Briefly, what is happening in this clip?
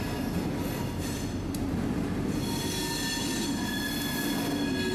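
Diesel locomotives rumble low as they pull a freight train of loaded autorack cars slowly through track switches, with the wheels clicking over the rail joints and frogs.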